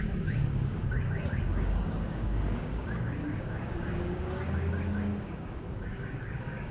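Street traffic with vehicle engines running, one rising in pitch as it pulls away. Over it come repeated clusters of short, quick rising chirps.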